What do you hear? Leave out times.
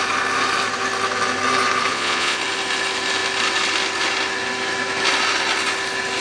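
Bandsaw running and cutting a thin wooden board: a steady motor hum under the hiss of the blade in the wood.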